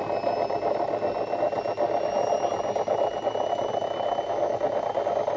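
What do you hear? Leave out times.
Hoover automatic washing machine drum in its high-speed spin, making a loud rumbling noise with a whine.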